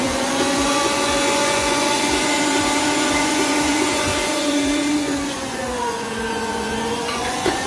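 Electric meat grinder motor running steadily while saluyot (jute mallow) leaves are pushed through it. Its hum drops in pitch about five seconds in, then picks up again near the end.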